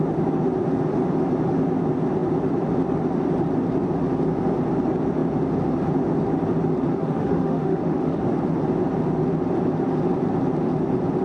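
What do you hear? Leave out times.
Steady cabin noise of a jet airliner flying above the clouds: engine and airflow noise heard from a window seat, even throughout.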